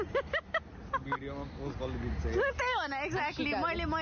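People's voices talking and exclaiming, more than one speaker, with a steady low rumble underneath.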